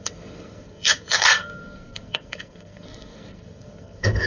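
A beer can being opened by its pull tab: a click, then a sharp crack with a short hiss of escaping gas, about a second in.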